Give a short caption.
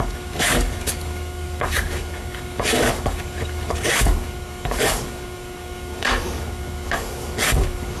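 Orange peel being zested on a handheld metal rasp grater.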